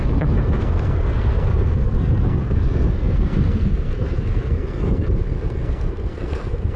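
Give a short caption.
Wind buffeting the microphone in a low rumble, with water lapping and splashing against the hull of a kayak moving across choppy lake water.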